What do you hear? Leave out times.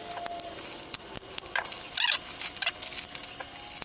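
A plastic parts bag crinkling and tearing as it is opened by hand, in two main stretches of crackling, after a few light clicks.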